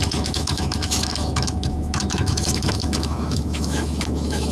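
Rapid, irregular light clicks and rattles of hand tools and small metal parts being handled while working on a whole house fan motor's wiring, thick for about three seconds, then sparser.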